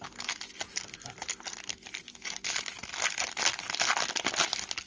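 A foil trading-card pack wrapper being torn open and peeled apart by hand, with dense, continuous crinkling and crackling of the foil.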